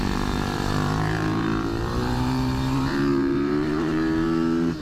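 Ohvale GP-0 190's air-cooled single-cylinder four-stroke engine heard from on board, pulling under throttle with its pitch climbing steadily, then dropping sharply near the end.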